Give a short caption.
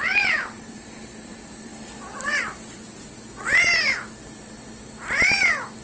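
A cat meowing over and over.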